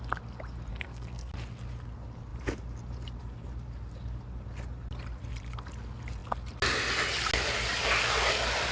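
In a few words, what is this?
hose spray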